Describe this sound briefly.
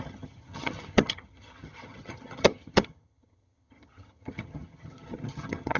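A car headliner and its overhead plastic trim being handled and worked loose by hand: a busy run of knocks, rubbing and rustling, with several sharp clicks.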